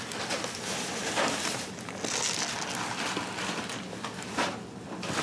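Rustling and scraping as a cardboard oats canister is lifted and turned over among loose spilled oats and bags, with a few sharp clicks.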